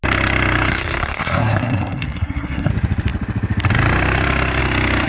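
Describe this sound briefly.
Quad bike (ATV) engine working under load as it hauls a trailer over a dirt mound.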